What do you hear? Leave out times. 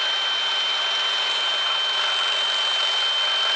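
Cordless drill boring a hole through the steel of an old truck frame, its motor running at a steady speed with one steady high-pitched whine over the grinding of the bit in the steel.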